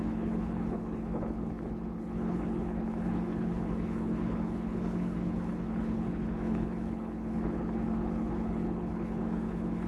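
Tow boat's engine running at a constant towing speed, a steady drone, over the rush of water and wind.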